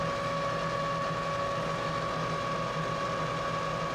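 Vertical milling machine spindle running with an end mill in it, not cutting: a steady motor hum with an even whine.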